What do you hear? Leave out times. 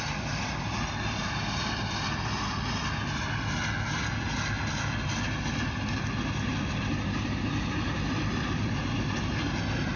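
Bizon Z056 Super combine's SW-400 six-cylinder diesel engine running steadily under harvesting load, getting gradually louder as the combine comes closer.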